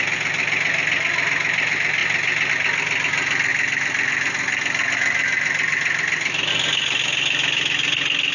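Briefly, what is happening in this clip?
Kubota B1502 compact tractor's diesel engine idling steadily after reassembly.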